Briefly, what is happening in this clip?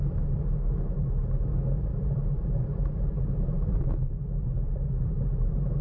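Steady rush of wind and road rumble on a camera strapped to a road bicycle being ridden, with a handful of sharp knocks from bumps in the road.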